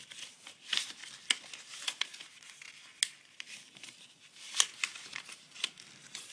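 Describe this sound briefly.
A square sheet of paper being folded and creased by hand.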